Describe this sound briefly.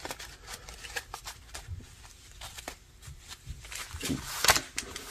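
Pokémon trading cards being handled and flipped through by gloved hands.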